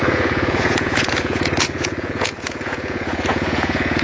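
Bashan 150 quad's single-cylinder engine running steadily at low speed while riding. A scatter of sharp clicks and crackles runs through the middle, the loudest about two and a half seconds in.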